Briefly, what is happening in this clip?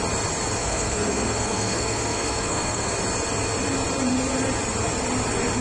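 CNC lathe running an automatic machining cycle, its spindle turning at about 1200 rpm as the tool moves through the program: a steady machine noise with a high hiss and a low hum.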